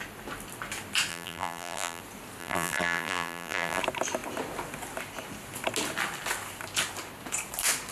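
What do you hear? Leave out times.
Mouth sounds of eating seafood boil: chewing and wet smacking, mixed with small crackles as crawfish and shrimp shells are peeled by hand. One sharp crack.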